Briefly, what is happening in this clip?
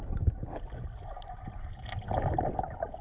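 Underwater sound picked up through a diving camera's housing: muffled water noise with gurgling and bubbling from the diver's movements, broken by several sharp knocks against the housing and spear gear.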